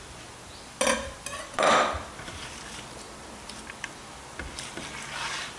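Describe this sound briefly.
Knife chopping food on a cutting board.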